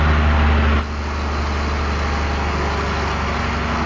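12-valve Cummins 5.9 L inline-six diesel idling just after starting. About a second in it gets quieter and settles into a steady idle.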